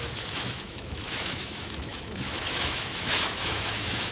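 Heavy wind-driven rain beating on a car's windshield and body, heard from inside the cabin, swelling and easing in gusts, with a low steady hum underneath.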